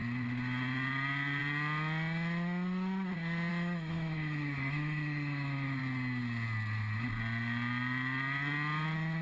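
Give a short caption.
KTM SX 144's single-cylinder two-stroke engine heard from onboard, its revs rising and falling over and over as the bike is ridden hard around a track, with a few abrupt steps in pitch.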